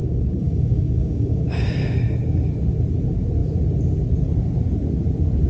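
A person breathing hard from exertion: two forceful exhales, one about one and a half seconds in and one near the end, over a steady low hum.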